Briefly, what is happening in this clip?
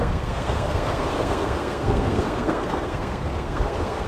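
Sea waves washing and wind buffeting the microphone.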